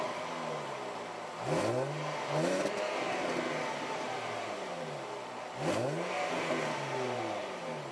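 2018 Range Rover Velar's 3.0-litre supercharged V6 exhaust note from the dual rear tailpipes, the idling engine revved in several quick throttle blips, each rising sharply and sliding back down to idle.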